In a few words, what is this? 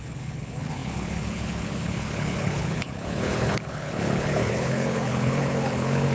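ATV engine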